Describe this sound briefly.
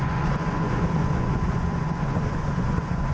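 Mercury Optimax 200 HP two-stroke outboard running steadily at speed as a bass boat planes across open water, with a steady rush of wind and water and a thin, steady whine.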